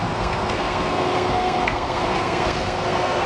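Steady diesel engine noise from a heavy Volvo truck approaching at close range on a dirt road, mixed with wind rush on the microphone.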